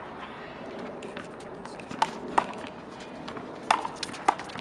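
A rubber handball smacked by hand and slapping off the wall and concrete court during a rally, a string of sharp smacks with four louder ones in the second half, with players' sneakers moving on the concrete.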